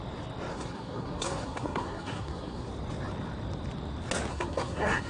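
Open-hand slaps landing on a person's head: a loud smack about one and a half seconds in with two lighter ones right after, then another loud smack about three seconds later followed by a few more.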